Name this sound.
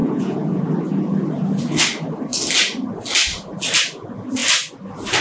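paper pages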